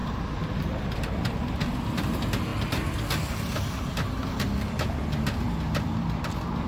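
Block of queso de bola (Edam-style ball cheese) rubbed down a metal box grater in quick strokes, a short rasp about three times a second, over a steady low rumble of street traffic.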